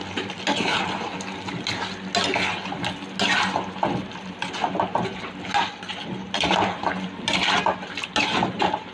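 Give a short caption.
Chicken in oyster sauce simmering in a metal pan with a steady, faintly crackling sizzle.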